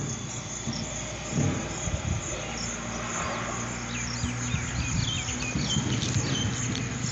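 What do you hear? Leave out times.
Insects trilling steadily and high-pitched, over a low hum, with scattered short chirps and clicks.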